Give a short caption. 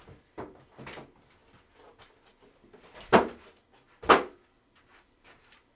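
Handling noises at a table: a few light knocks and rustles.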